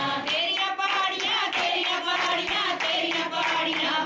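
A group of voices singing a Hindu devotional bhajan together, with hands clapping along in rhythm.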